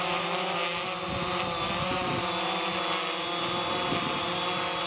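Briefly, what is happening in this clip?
DJI Phantom 4 quadcopter's propellers whining as it hovers in gusty wind, the pitch wavering up and down as the motors correct against the gusts, with wind buffeting the microphone.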